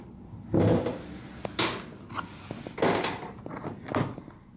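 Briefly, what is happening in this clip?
Handling sounds of a foldable desk phone holder with a phone resting on it.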